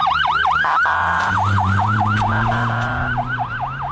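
Civil Defense ambulance siren sounding loudly, switching between a rapid warble and a quick repeating up-and-down yelp, with a low steady engine drone beneath.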